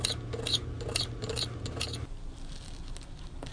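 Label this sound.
clicks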